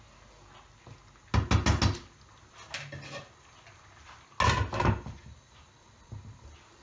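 Cookware clatter: a wooden spoon knocks several times against a frying pan. About four and a half seconds in, a lid is set down onto the pan with a louder clatter and a short ring.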